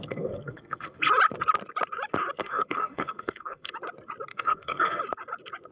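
A styrofoam fishing float and its line being handled close to the microphone: irregular handling noise with many sharp clicks and knocks, loudest about a second in.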